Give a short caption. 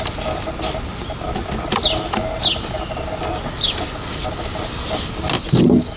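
Wooden beehive frames and boxes being handled: a few scattered sharp knocks, with several short, high, falling chirps in the background.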